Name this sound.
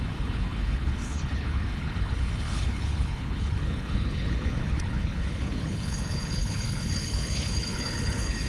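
gas hose fitting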